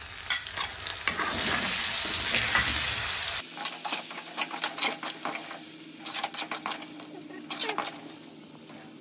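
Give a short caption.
Pork pieces frying and sizzling in hot oil, while a ladle stirs and turns them, scraping and clicking against the pan.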